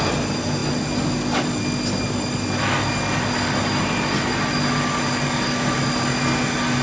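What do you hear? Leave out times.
Wohlenberg Quick Binder hotmelt perfect-binding machine running: a steady mechanical hum with a few sharp clacks.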